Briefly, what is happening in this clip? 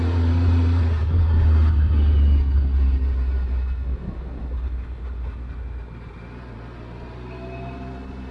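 Triumph Tiger 1200 Explorer's three-cylinder engine accelerating, its note rising in pitch under a heavy low rumble.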